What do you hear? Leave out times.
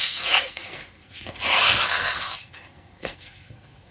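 Sheets of heavy printing paper and sketchbook pages being handled and turned over, rustling in several short spells with some sharp crackles.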